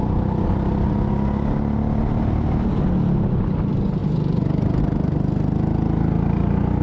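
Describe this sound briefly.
Go-kart's small engine running under load as the kart is driven, its pitch rising and falling as the throttle opens and closes.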